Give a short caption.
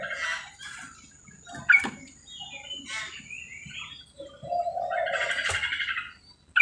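Female yellow-vented bulbul (trucukan) calling.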